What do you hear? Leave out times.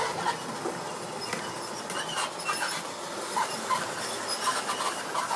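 Tri-ang model railway rolling stock being handled and coupled on the track.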